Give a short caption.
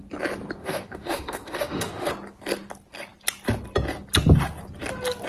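Close-up chewing and biting of goat rib meat and rice eaten by hand, with many short, irregular crunchy mouth clicks.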